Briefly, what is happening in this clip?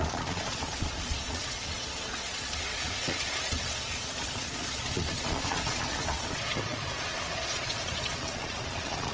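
Sliced onions and garlic frying in oil in a non-stick frying pan, a steady sizzle, with frequent clicks and knocks of a spoon stirring against the pan.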